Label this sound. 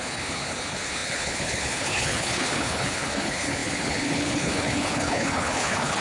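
vehicle splashing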